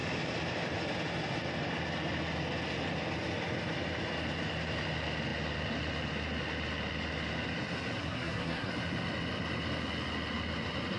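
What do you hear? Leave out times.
Yanmar rice combine harvester running steadily under load, its engine and cutting and threshing machinery making a continuous, even mechanical din with a low engine hum.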